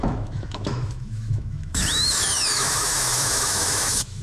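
Compressed air hissing loudly through a pneumatic CV boot fitting tool that stretches a rubber CV boot, starting sharply about two seconds in and cutting off near the end. A short falling squeal comes as the air starts, and a few clicks and knocks of handling come before it.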